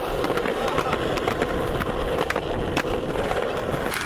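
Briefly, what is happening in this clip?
Skateboard wheels rolling with scattered clacks.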